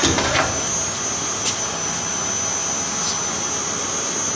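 Steady whirring of a Clausing Metosa CNC flat-bed lathe running, with a thin high steady whine over it. A brief clatter of clicks and a knock in the first half second, and two light clicks later.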